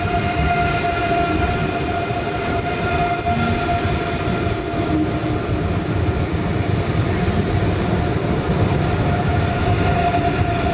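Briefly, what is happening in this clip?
ICE high-speed train running slowly round a curved station track: its wheels squeal on the curve, a few steady high tones over a loud rolling rumble.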